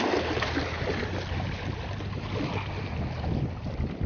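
Wind buffeting the microphone over the sound of bay water lapping against jetty rocks, a little louder in the first second.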